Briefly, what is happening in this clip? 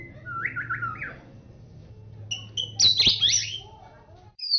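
White-rumped shama singing.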